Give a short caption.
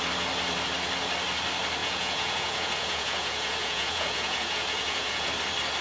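1993 BMW E30 convertible's engine idling steadily.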